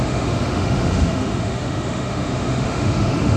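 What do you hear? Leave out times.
A car driving at a steady speed, heard from inside the cabin: an even engine hum mixed with tyre and road noise.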